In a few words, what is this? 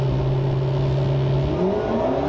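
race car engine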